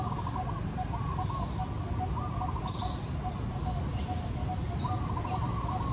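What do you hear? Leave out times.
Wild birds chirping: many short, high chirps.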